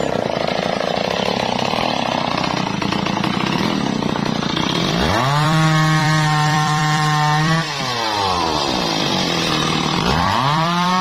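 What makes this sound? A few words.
chainsaw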